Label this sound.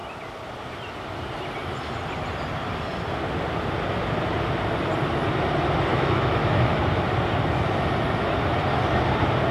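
jet airliner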